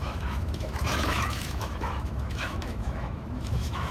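Two dogs play-wrestling: scuffling and rough, breathy dog noises, loudest a little after a second in.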